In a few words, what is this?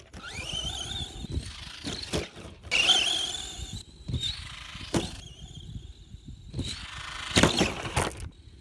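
RC truck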